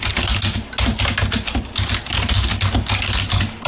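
Computer keyboard being typed on: a quiet, quick, irregular run of keystroke clicks.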